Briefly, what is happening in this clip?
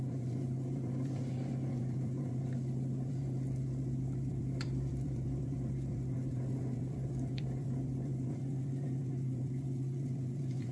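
Steady low mechanical hum, even in level throughout, with a few faint light clicks.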